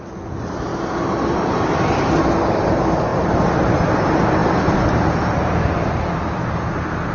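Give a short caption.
Car driving on a road: a steady engine hum and tyre noise.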